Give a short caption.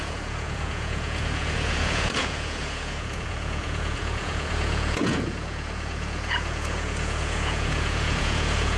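Single gunshots from rifles firing blanks in a battle reenactment.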